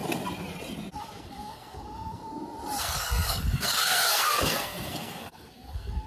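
Sur-Ron electric dirt bike's motor whining as it rides and launches off a dirt jump, the whine rising and falling while the bike is in the air. About four and a half seconds in there is a sharp thump as the bike lands.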